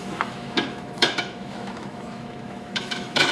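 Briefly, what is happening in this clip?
Knocks and clatters as the round platform of a Biodex Balance System SD is lifted and tipped off its base.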